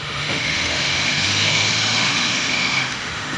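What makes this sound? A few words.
vehicle engine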